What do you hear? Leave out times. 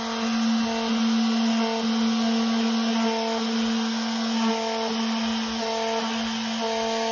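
Small electric detail sander running steadily.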